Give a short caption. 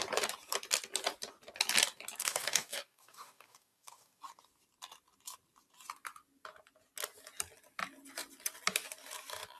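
Bird seed and its plastic bag being handled, and seed poured through a paper cone into a plastic bottle.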